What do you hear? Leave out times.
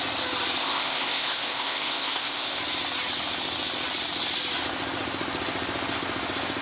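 Engine of a portable circular sawmill running steadily with a hard, knocking beat. A higher rasping hiss comes and goes several times as the blade cuts through red sengon wood.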